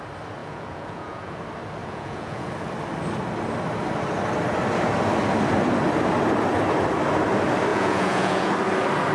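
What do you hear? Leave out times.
NSW 44 class diesel-electric locomotive 4490 hauling a passenger train close past: diesel engine running and steel wheels rolling over the rails.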